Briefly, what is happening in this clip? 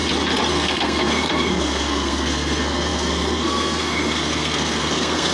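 Hitachi wheeled excavator's diesel engine running steadily while it loads soil.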